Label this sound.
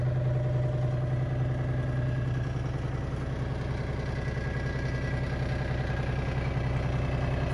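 diesel engine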